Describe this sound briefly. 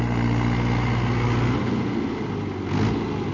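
Mahindra 575 DI XP Plus tractor's four-cylinder diesel engine running steadily under load as it drives a rotavator tilling soil.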